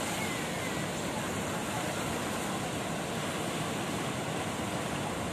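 Sea waves washing in over a rocky, coral-rubble shore: a steady wash of surf with no single breaking crash standing out.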